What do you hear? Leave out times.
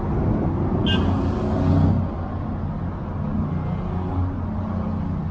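Road traffic on a multi-lane city street.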